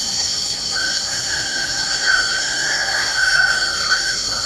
Tauary, Amazonas - Dawn in a small village, in the Amazonian Rainforest
Close to river in the small village of Tauary, the night is finishing and the day is starting... some rooster singing far away, crickets and light water movements (done by fishes).
Microphones ORTF Setup 2x Schoeps CCM4
Recorder Sound Devices 633
Sound Ref: BR-170915T19
GPS: -3.635208936293779, -64.9607665995801
15 September 2017, ~07:00